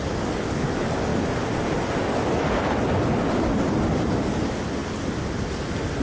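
Thunderstorm ambience: a steady rushing of wind and rain with a low rumble that swells about two and a half seconds in and slowly fades.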